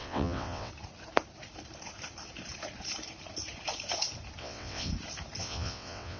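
A flock of domestic pigeons feeding from a tray: faint, irregular pecking clicks and brief wing flutters, with one sharper click about one and a half seconds in.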